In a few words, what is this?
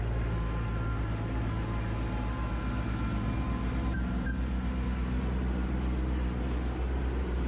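tractor engine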